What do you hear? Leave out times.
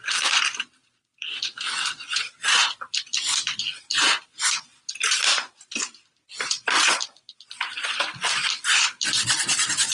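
A cloth rag rubbed hard over a stretched canvas, wiping paint on in a run of short scrubbing strokes.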